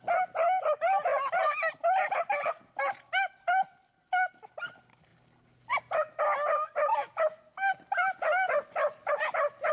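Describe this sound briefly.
A pack of beagles baying in quick, overlapping barks as they run a rabbit's scent trail.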